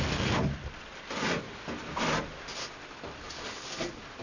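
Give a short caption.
White fibrous insulation being torn and scraped by hand off a van's bare metal roof panel.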